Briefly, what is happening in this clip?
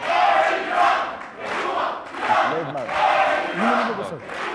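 A studio audience chanting in rhythm.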